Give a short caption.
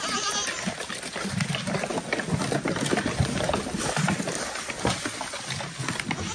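A goat herd moving about and feeding, heard as scattered sharp knocks and clatter.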